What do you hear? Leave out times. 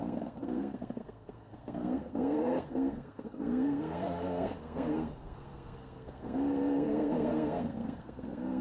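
Off-road enduro motorcycle engine revving in repeated bursts of throttle, its pitch rising and falling with each burst. There are quieter off-throttle stretches in between.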